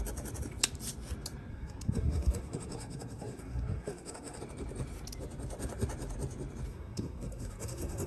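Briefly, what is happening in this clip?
Scratch-off lottery ticket being scraped in short, irregular strokes to uncover the play area, with a couple of sharp clicks.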